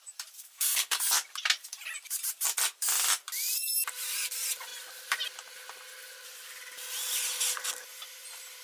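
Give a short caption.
Woodworking shop sounds: a drill running in short bursts as screws are driven to fix a metal drawer slide onto a wooden block, among clicks, knocks and the rubbing of wood and metal parts being handled.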